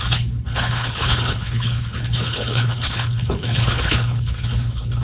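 Tissue paper rustling and crinkling in irregular bursts as it is folded back inside a gift box, over a steady low hum.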